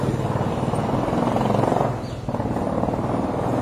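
A loud, steady motor-vehicle engine running close by, with a brief dip in level about halfway through.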